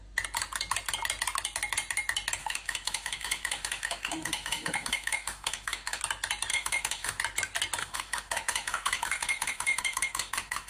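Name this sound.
spoon and bowl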